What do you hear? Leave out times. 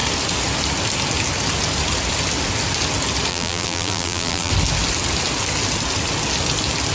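Heavy rain falling hard and steadily onto a flooded lawn and puddles: a dense, even hiss of drops splashing into standing water.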